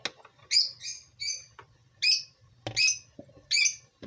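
A small bird, likely a pet, chirping over and over in short calls, about two a second. A few knocks from the plastic margarine tub's lid being handled and set back on.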